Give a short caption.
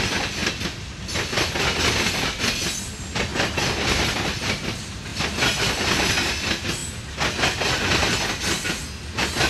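Empty coal cars of a freight train rolling past, their steel wheels clattering over the rail joints and diamond crossings.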